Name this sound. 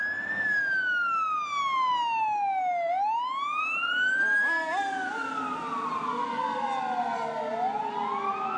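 fire engine siren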